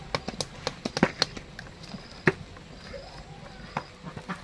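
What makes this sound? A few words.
cardboard fan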